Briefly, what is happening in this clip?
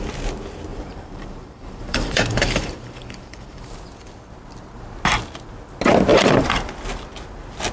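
Small metal hand trowel scraping and scooping potting soil in a galvanized metal bucket and tipping it into a pot: scattered scrapes, clicks and soil rustles.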